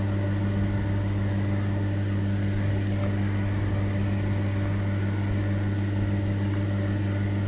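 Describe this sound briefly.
Steady low mechanical hum with a light hiss from a commercial wok station's burner and kitchen machinery, with the wok's oil heating and not yet sizzling.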